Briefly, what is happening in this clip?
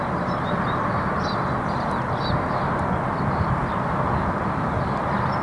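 Level-crossing warning bell ringing on and on while the barriers are down and the red lights flash, with birds chirping.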